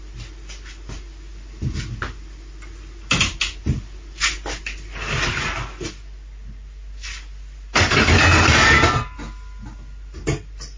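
Kitchen handling sounds: scattered knocks and clicks, a short rustle, then a louder clatter about seven and a half seconds in that leaves a brief ring.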